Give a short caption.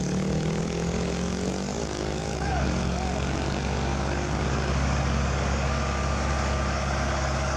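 Heavy diesel engine running.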